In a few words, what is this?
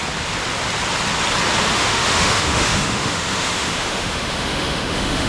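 sea waves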